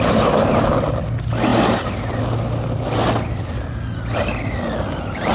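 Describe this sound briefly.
Electric motors of RC trucks, one an HSP Wolverine 4WD fitted with a Hobbywing 4000kv brushless motor, whining up and down in pitch as the trucks speed up and slow. Their tyres hiss and scrabble on gritty asphalt in several loud bursts.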